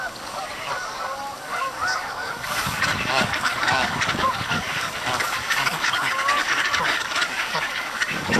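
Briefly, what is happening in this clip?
A flock of Canada geese honking and calling, many calls overlapping, with mallard ducks quacking among them.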